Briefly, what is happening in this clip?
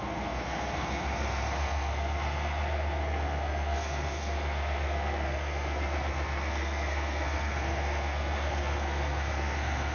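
Taiwan Railways diesel-electric locomotive running as it pulls a train slowly out of the station toward the listener.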